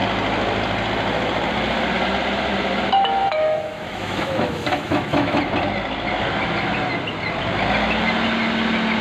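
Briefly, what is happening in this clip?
Backhoe loader's diesel engine running under load as its front bucket works a gravel pile.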